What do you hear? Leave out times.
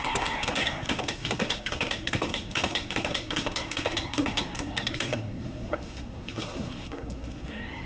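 Ratchet wrench clicking quickly as fasteners on a jeepney's front steering linkage are worked.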